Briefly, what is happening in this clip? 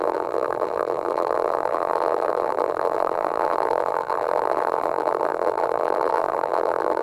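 Phoenix P5 sound system in an LGB Wild West Forney model locomotive playing a steady steam hiss through its small onboard speaker.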